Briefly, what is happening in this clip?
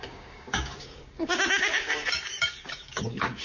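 Two bursts of high-pitched, rapid giggling laughter.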